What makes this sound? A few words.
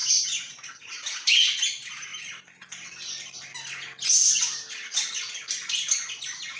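budgie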